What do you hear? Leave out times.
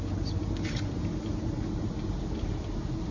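Car interior noise heard from the back seat.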